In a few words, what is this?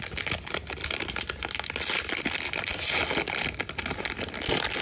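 foil wrapper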